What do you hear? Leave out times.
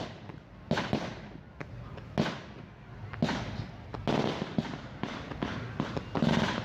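Low-noise display fireworks firing in quick succession: irregular sharp pops and cracks.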